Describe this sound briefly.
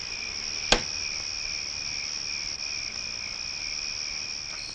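Crickets trilling steadily as a quiet night background.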